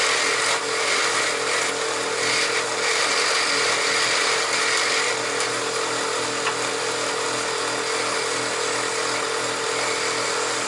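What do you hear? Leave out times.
A lathe running steadily while a hand-held chisel cuts into a spinning wooden spindle.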